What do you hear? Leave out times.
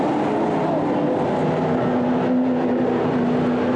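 Several dirt-track race trucks' engines running hard around the oval, a loud continuous engine noise with overlapping pitches that drift up and down as the trucks circle.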